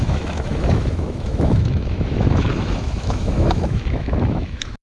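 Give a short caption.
Wind buffeting a chest-mounted GoPro Hero 5 Black's microphone as a mountain bike is ridden fast down a dirt trail, with a low rumble and short knocks from the tyres and bike over the rough ground.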